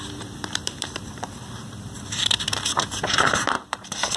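Paper page of a picture book being turned by hand: a few light clicks, then a rustling crinkle of paper for about a second and a half, ending in a sharper crackle, with one more click near the end.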